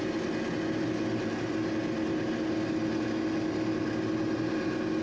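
John Deere 6620 combine running under load while harvesting corn, heard from inside its cab: a steady mechanical drone with a steady whine over it that drops away near the end.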